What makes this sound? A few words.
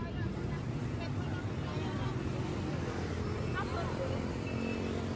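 motorcycle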